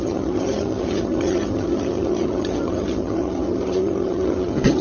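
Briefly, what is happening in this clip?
Hands mixing and crumbling wheat flour with chopped fenugreek leaves in a bowl for paratha dough.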